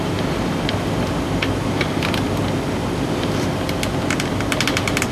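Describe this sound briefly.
Small plastic Nendoroid figure parts clicking and tapping as they are handled and fitted together: a few scattered clicks.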